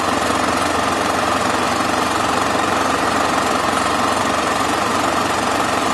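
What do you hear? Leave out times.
Super 8 film projector running steadily, a continuous mechanical whir and clatter of the film transport, unchanged across the picture cuts.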